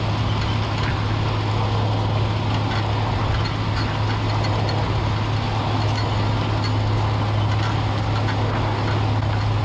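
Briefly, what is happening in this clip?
White 4-270 four-wheel-drive tractor's diesel engine running steadily under load while pulling a strip-till bar, a constant low drone.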